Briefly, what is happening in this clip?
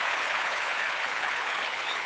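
Crowd applause.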